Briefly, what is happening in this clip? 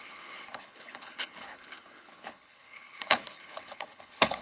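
Irregular clicks and knocks of the plastic under-engine cover being pushed back and flexed by hand, with faint rustling between them.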